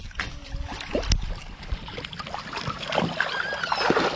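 Otters moving and splashing in shallow water, with scattered short wet knocks and a few short high chirps about three to four seconds in.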